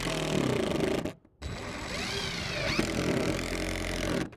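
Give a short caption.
DeWalt 20V cordless impact driver driving a long screw through a wooden board. It runs in two long pulls of the trigger.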